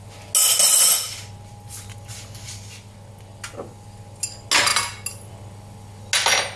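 Glass bowls and a utensil knocking and clinking on the counter as the bowls are handled: a longer scrape about half a second in, then two short knocks, the first as a glass bowl is set down on the cutting board.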